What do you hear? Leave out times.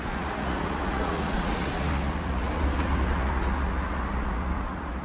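City street traffic: a car passes by.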